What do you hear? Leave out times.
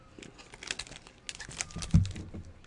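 Foil trading-card pack wrapper crinkling and crackling in the hands as it is opened and the cards come out.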